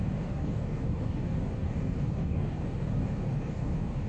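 Steady low drone of a Scania R440 truck's diesel engine and road noise, heard from inside the cab while cruising on the highway.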